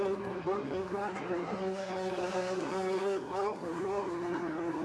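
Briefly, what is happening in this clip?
Several Pro Lite short-course off-road race trucks racing together, their engines revving up and down in overlapping notes that rise and fall in pitch.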